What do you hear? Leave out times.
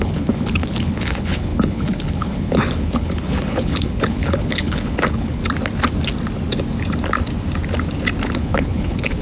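Bubble gum being chewed close to the microphone: a string of wet, sharp smacks and clicks.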